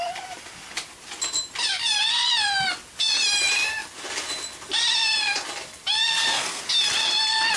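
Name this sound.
kitten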